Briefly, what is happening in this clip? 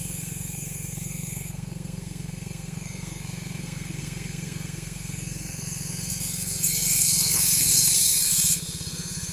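Motorcycle engine running steadily at low pitch while riding along a dirt road.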